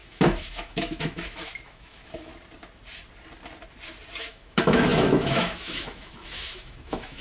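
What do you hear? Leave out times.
A rolled sheet-steel tube handled and set down on a wooden workbench: scattered metallic knocks and clanks.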